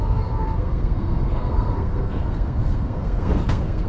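Outdoor ambience: a steady low rumble with faint voices of people nearby, and a single sharp click near the end.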